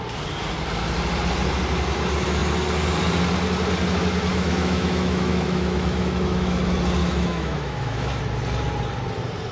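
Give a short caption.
Logging truck's diesel engine labouring at steady high revs as the loaded truck tries to push through deep mud.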